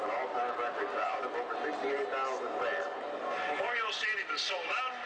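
A man's voice narrating over a stadium public-address system, as part of a tribute video played on the video board.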